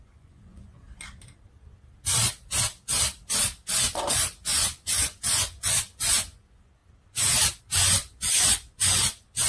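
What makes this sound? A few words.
aerosol spray can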